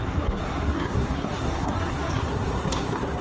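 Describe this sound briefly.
Steady outdoor city noise: a low, even rumble of road traffic.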